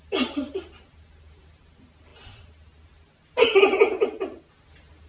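A woman's voice making a short sound without words about half a second in, then a choppy burst of laughter around four seconds in, over a faint steady low hum.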